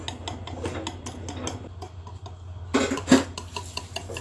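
Wire whisk beating a thin egg-and-flour batter in a glass bowl, the wires clicking quickly and unevenly against the glass, with one louder knock about three seconds in. A steady low hum runs underneath.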